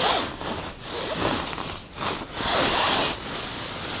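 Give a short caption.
Gloved hands working an ice-fishing rod and its line: scratchy, zipper-like rubbing and rustling of gloves, line and jacket in several swishes.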